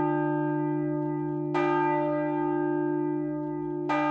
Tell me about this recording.
Tourouvre au Perche (Orne), Église St-Aubin, Volée cloche 1